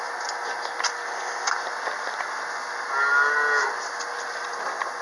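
A young calf giving one short moo about three seconds in, lasting under a second.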